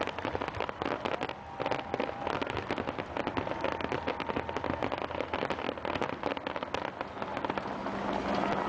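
Fireworks barrage: many shells bursting close together, a dense, rapid crackle of sharp reports.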